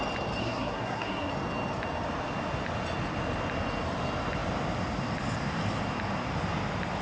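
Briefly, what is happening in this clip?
Modern low-floor electric trams running past on street track: a steady rolling rumble.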